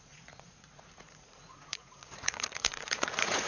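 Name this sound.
plastic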